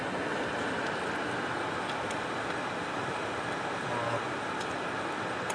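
Steady car noise, an even hum and hiss with no distinct events, heard from inside a car in slow traffic.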